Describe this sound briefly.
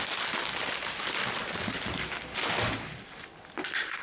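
Plastic packaging crinkling and rustling as yellow plastic courier tape and a plastic mailer bag are pulled and torn off a cardboard parcel, in irregular rustles and short rips.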